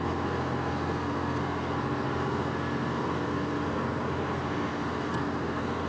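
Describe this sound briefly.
Road vehicle engine running while driving, heard from inside the moving vehicle.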